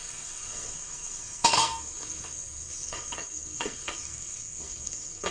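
Boiled green moong dal being poured and stirred in a nonstick pan: a loud metal clank about one and a half seconds in, as the steel bowl knocks the pan, then a wooden spatula stirring the dal with a few soft knocks and scrapes against the pan.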